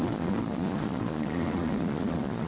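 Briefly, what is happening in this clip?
Rushing water of a waterfall, a steady hiss of falling water.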